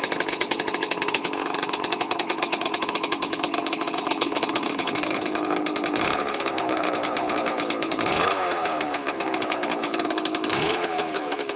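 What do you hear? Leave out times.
1978 Harley-Davidson MX250's single-cylinder two-stroke engine being kick-started.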